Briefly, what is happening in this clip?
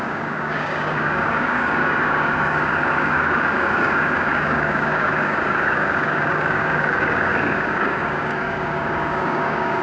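Hoverspeed SR.N4 hovercraft's gas turbines running steadily: a continuous whine of several held tones over a low hum, with a few faint knocks.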